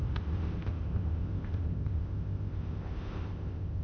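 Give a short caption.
Tour boat's engine running steadily at cruising speed, a low drone under the rush of water along the hull, with wind buffeting the microphone.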